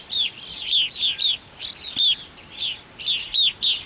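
A flock of evening grosbeaks calling: short, clear, downslurred notes, about three a second, some overlapping.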